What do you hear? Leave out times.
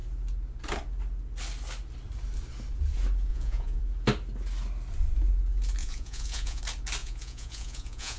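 Trading card box and foil card packs being handled: the cardboard box opened and packs set down in scattered taps and clicks.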